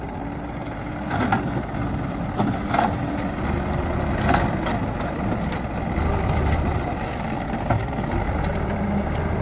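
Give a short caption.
Case 770EX backhoe loader's turbocharged 3.9 L diesel engine running steadily as the machine digs and moves soil, with scattered knocks of earth and rocks.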